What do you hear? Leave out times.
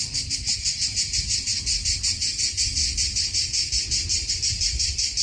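Chorus of cicadas in olive trees.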